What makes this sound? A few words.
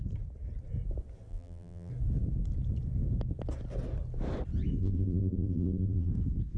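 water splashing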